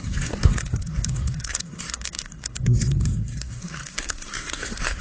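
Plastic packet of besan (gram flour) being handled and crinkled, an irregular run of sharp crackles.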